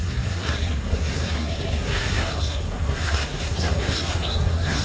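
Outdoor ambience: scattered short bird chirps over a steady low rumble.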